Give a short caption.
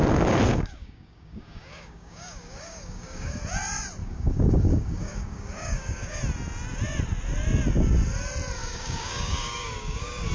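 A micro 113 mm quadcopter's Racerstar 1306 brushless motors on a 3S battery spin up and fly overhead. They make a buzzing whine of several tones that wavers constantly up and down in pitch with the throttle.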